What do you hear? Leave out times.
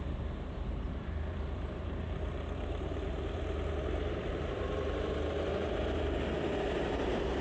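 Diesel shunting locomotive running as it moves freight wagons at low speed, with a steady low engine note.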